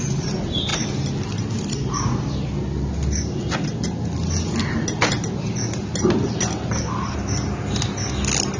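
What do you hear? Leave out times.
Moringa (drumstick) leaves being stripped by hand from their stems into a bamboo tray: a run of small crisp clicks and rustles as leaflets snap off.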